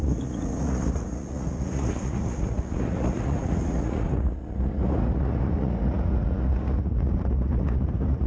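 Motorcycle riding along at road speed, with heavy wind buffeting on the microphone over the engine. About halfway the sound dips briefly, then the engine note climbs as the bike accelerates.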